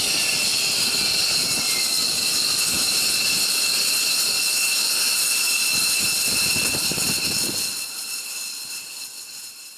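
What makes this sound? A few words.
jet engine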